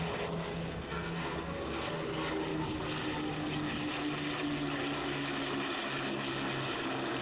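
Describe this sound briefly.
Avro Lancaster bomber's four Rolls-Royce Merlin V12 engines droning steadily in a low pass.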